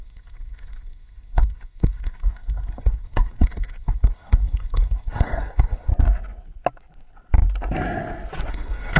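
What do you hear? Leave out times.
Muffled underwater sound picked up through an action-camera housing while diving with a speargun: irregular sharp clicks and knocks of gear and handling over a dull low rumble.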